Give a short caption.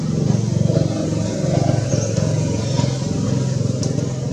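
A motor vehicle engine running steadily, a low hum that stays much the same throughout.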